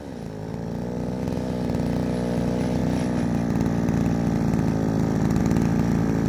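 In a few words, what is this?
brush cutter engine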